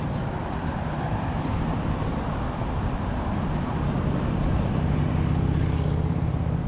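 Street traffic: a motor vehicle's engine rumbling past close by, growing louder to a peak about five seconds in and then easing off.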